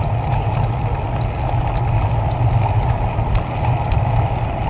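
Steady wind noise and rolling rumble picked up by a camera on a moving bicycle, with a few faint clicks. The noise drops off suddenly just before the end.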